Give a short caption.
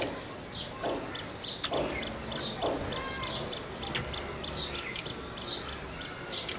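Small birds chirping repeatedly in short high notes.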